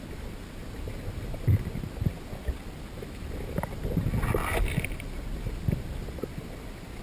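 Muffled underwater noise picked up by a camera held below the surface: a faint low rumble with a few soft knocks, the clearest about one and a half seconds in, and a brief hiss about four and a half seconds in.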